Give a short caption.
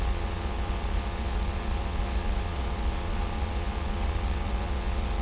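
Steady electrical hum: a low drone with a stack of unchanging tones over a faint hiss, never varying in pitch or level.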